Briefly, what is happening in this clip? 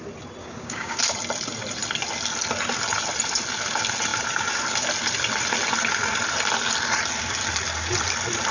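Minced-mutton kababs frying in hot oil in a pan.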